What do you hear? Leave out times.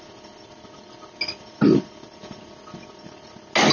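Metal clanks and knocks from hand work on a pickup truck's stripped front end.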